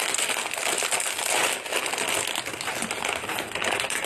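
Paper food wrapper crinkling and rustling in irregular bursts as it is unwrapped by hand.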